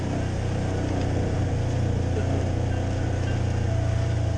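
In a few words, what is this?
vehicle engine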